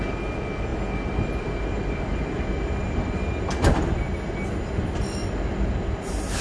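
Double-deck electric train standing at the platform with its motors and equipment rumbling steadily. A high steady tone sounds for about three and a half seconds while the sliding doors close, and the doors knock shut just before three and a half seconds in. A loud hiss of air starts near the end.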